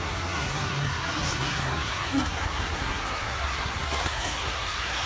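Road traffic: a low vehicle engine hum over a steady hiss.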